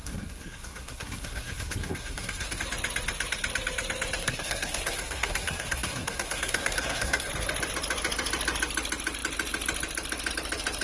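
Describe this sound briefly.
A Mahindra Yuvraj 215 tractor's single-cylinder diesel engine running.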